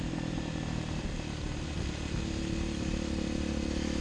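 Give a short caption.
Motorcycle engine idling at a stop.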